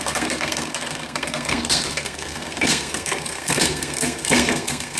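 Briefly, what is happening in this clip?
Bicycle drivetrain turned by hand on a 2010 Gary Fisher Hi-Fi Pro: the chain runs over the rear cassette and derailleur with a fast, uneven clicking and rattling.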